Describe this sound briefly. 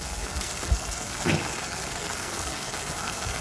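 Grated tomato and onion frying in oil in a stainless steel pan, a steady sizzling hiss.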